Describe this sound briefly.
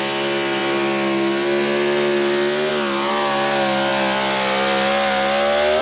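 Super stock two-wheel-drive pulling truck's engine at full throttle pulling the sled.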